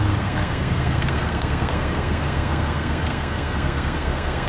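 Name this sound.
insects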